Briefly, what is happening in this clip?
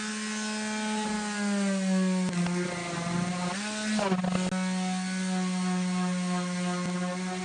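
Electric palm sander running continuously against wooden trim.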